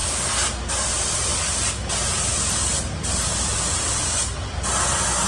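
Airbrush spraying paint with a steady hiss, cut off briefly four times about a second apart as the trigger is let go.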